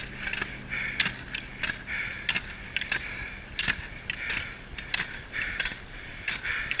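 Roller-ski poles striking asphalt, a sharp click at each pole plant, about one to two a second and unevenly spaced, over a steady rolling hiss from the roller-ski wheels on the road.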